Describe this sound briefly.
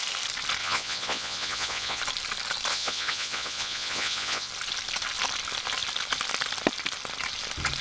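Bacon and crappie fillets frying in a cast-iron skillet over a campfire: a steady sizzle of hot bacon fat, with scattered small spits and pops. A wooden stick pushes the fish around the pan.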